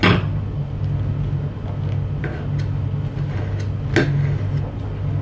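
Table knife and fork cutting through French toast on a ceramic plate: soft scraping, with two sharp clicks of the cutlery against the plate, one just after the start and one about four seconds in. A steady low hum runs underneath.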